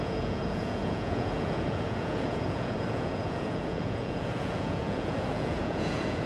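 Double-stack intermodal freight train rolling past: a steady rumble and clatter of the container well cars' wheels on the rails.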